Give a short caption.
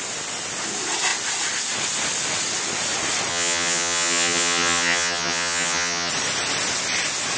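Compressed-gas blowgun hissing steadily as it blows through a low-NOx wire mesh boiler burner to clear dust and debris from the mesh.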